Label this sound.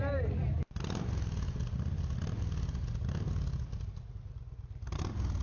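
motorcycle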